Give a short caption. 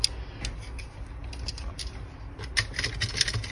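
Hard plastic parts of a Bandai MG Acguy Gundam model clicking and tapping as the model is handled and its head is pressed and turned: irregular clusters of small clicks.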